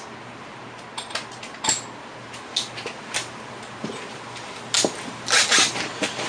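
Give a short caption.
Irregular sharp clicks and clanks of hand tools and metal parts being handled during timing-chain work on a bare engine.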